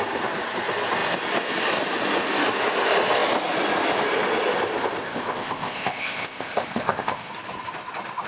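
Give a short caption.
EP09 electric locomotive sounding its two low-toned horns in two short blasts.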